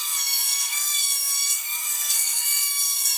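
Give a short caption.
Thickness planer running with a rough-sawn pine board feeding through, its motor giving a steady whine under the cut.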